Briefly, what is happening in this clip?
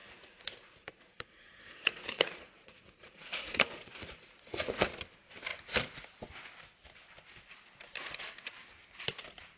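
Cardboard gift box being handled and opened by hand.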